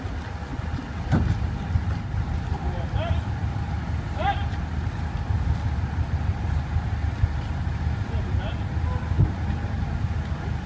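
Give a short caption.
Street ambience.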